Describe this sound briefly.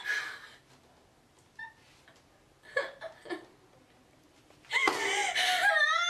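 A woman gasping and breathing hard.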